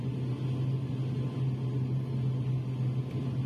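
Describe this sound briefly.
ATR 72 turboprop's engine and propeller heard from inside the cabin while taxiing.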